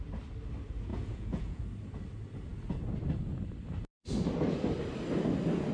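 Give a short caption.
A passenger train running along the track, heard from an open coach doorway: a steady rumble with the wheels clicking over rail joints.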